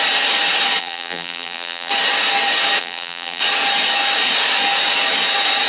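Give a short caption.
Hand-held hair dryer running steadily over a wet watercolour wash to dry it: a loud, even rush of air with a steady whine.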